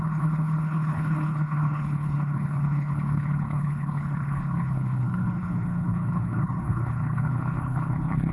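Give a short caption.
Motorcycle engine heard from the rider's seat, its pitch rising and falling with the throttle through a run of bends and dropping sharply a few times at gear changes, over a steady rush of wind.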